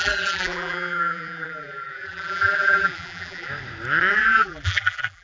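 Snowmobile engine revving hard through deep powder, its pitch rising and falling with the throttle. A sharp knock comes about four and a half seconds in, and then the engine sound falls away to a faint low hum as the sled tips over in the snow.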